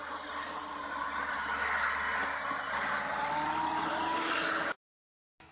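Belarus tractor's diesel engine working hard under load, its pitch slowly rising as it revs, while the rear wheels slip on a soft dirt track pulling a loaded trailer. The sound cuts off abruptly about five seconds in and comes back much quieter.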